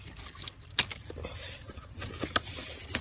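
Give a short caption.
Soft rustling and a few sharp clicks as a hand moves among gotu kola leaves in a planter, over a low steady rumble.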